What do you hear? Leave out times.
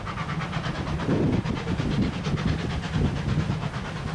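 Port Talbot Railway / Great Western 0-6-0ST saddle tank steam locomotive No. 813 working past with a rapid, even beat of exhaust chuffs. Its train of coaches follows, wheels clicking and knocking over the rail joints, the sound easing off as the train draws away.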